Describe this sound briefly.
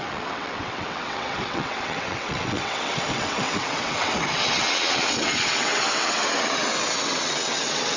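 Airbus A321-200 airliner's jet engines passing low overhead on landing approach.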